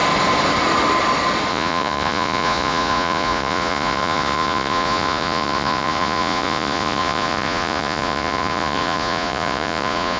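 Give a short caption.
Boeing 787 jet engines running at low power.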